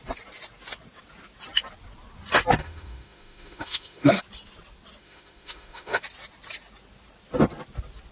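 Metal spanners clicking and knocking against a brass pipe fitting and a solenoid valve body as the fitting is tightened, a scattering of sharp taps with the loudest about two and a half seconds in.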